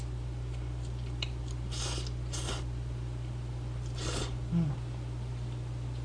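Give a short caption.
A person eating spicy instant noodles (Buldak spicy chicken ramen).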